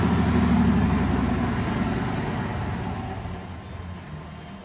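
Heavy flatbed truck's diesel engine running, its low drone fading steadily over the few seconds.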